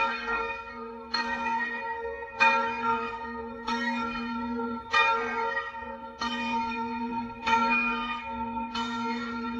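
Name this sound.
church bell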